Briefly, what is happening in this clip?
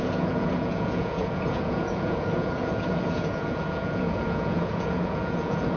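Scania bus with a Wright Solar body heard from inside while under way: a steady engine and drivetrain drone with whining tones that rise and fall with speed, and a few knocks and rattles from the body.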